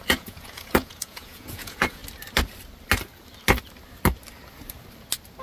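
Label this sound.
hammer on stone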